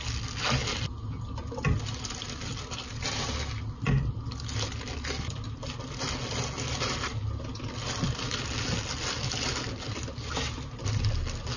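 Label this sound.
frying food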